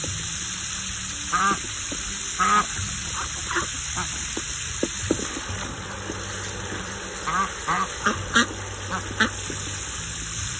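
Domestic ducks quacking in short calls, a few around one and a half to three and a half seconds in and a busier run around seven and a half to nine and a half seconds in, over the steady hiss of a water spray falling into a plastic tub.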